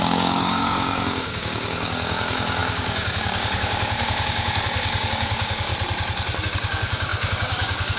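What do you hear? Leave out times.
Single-cylinder underbone motorcycle engine idling steadily, an even low putter.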